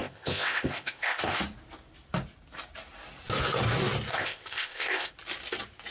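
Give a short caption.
Unboxing a large cardboard box: packing tape being cut and torn, cardboard flaps and packing foam rustling and scraping, with irregular knocks.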